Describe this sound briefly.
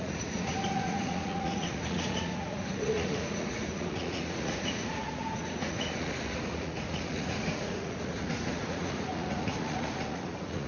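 Long container freight train rolling steadily past, its wagon wheels running over the rails with a continuous clatter and short faint wheel squeals here and there.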